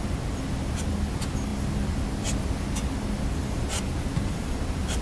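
A plastic engine-cooling fan, a 6.4 Ford Super Duty fan on a Cummins clutch, turned slowly by hand. There is faint scraping and about seven light, irregularly spaced ticks as the blades pass a wooden straightedge to check that each blade sits at the same spacing.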